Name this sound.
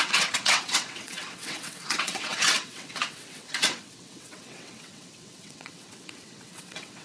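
wrapping paper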